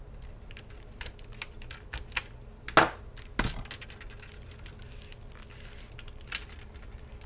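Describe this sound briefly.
Plastic retaining clips of a laptop's screen bezel clicking and snapping loose as the bezel is pried off by hand: irregular sharp clicks, with a few louder snaps, over a faint steady hum.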